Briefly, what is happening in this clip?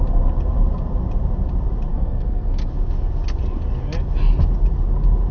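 Car driving, heard from inside the cabin: a steady low engine and road rumble.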